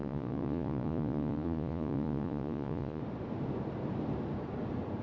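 Steady road and wind noise heard inside the cabin of a SsangYong Torres T7 4WD cruising in sixth gear: an even rumble of tyres and air with no distinct events.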